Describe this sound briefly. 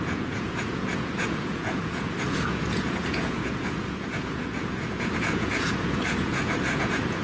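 Pastel pencil scratching on paper in short, faint strokes while colouring in a small area.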